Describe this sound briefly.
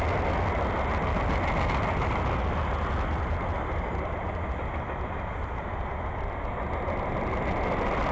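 Freight train cars rolling past on the track: a loud, steady rumble of steel wheels on the rails that holds up with no pause.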